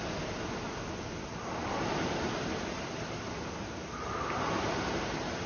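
Concept 2 rowing machine's air flywheel whooshing, surging with each stroke about every two and a half seconds at a steady rowing pace.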